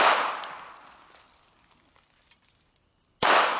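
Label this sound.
pistol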